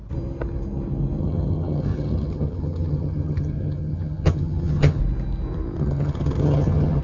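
Power recliner seat's electric motor running steadily as it raises the footrest, with a few sharp clicks partway through; the motor stops just before the end.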